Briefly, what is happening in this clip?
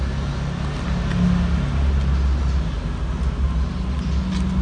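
Steady low rumble of road traffic with engine tones that swell and fade as vehicles pass, over faint crackles and ticks of clear plastic photocard sleeves being handled.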